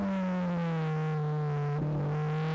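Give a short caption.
Honda Accord Type R's 2.2-litre VTEC four-cylinder engine at high revs on track, heard from inside the cabin.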